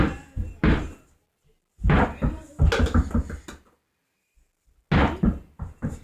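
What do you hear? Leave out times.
A basketball being dribbled on a carpeted floor: dull thuds in irregular runs.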